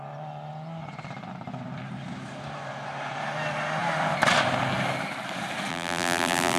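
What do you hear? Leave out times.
Two rally cars pass one after the other at speed on a loose gravel road: first a Subaru Impreza, its engine rising and falling through gear changes with stones spraying.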